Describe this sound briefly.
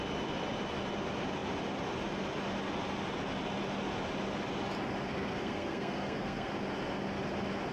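Steady hum of a stationary E7-series shinkansen train, its onboard air-conditioning and equipment blowers running at the platform.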